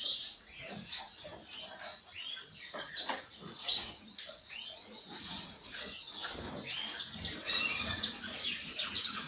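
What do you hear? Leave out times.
A group of domestic canaries chirping.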